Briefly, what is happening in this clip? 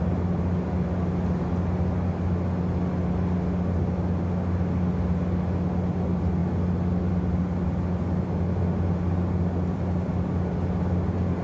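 Scania N230UD Enviro400 double-decker bus's five-cylinder 9-litre diesel engine running at a steady speed, a constant low drone heard from inside the upper deck.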